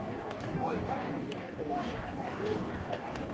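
Indistinct chatter of players and spectators around the field, several voices overlapping with no clear words, and a few light clicks.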